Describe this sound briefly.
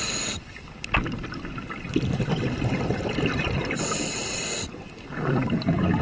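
Scuba regulator breathing underwater.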